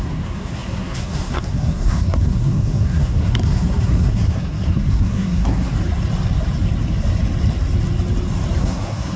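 Wind buffeting the microphone, heard as a low, fluctuating rumble that swells a little in the middle, with a few faint ticks about one and a half to three and a half seconds in.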